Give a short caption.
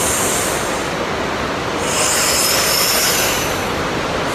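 A woman breathing audibly in and out through her mouth and nose, in time with slow yoga movements.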